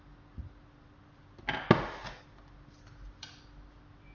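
A metal spoon knocking against a bowl and cooking pot as ginger-garlic paste is scraped in: one sharp clatter about two seconds in, then a lighter click.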